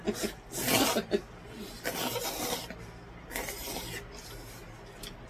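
A person slurping cold naengmyeon noodles and broth from a bowl: three noisy slurps about a second and a half apart, the last one near the middle, followed by a few faint clicks.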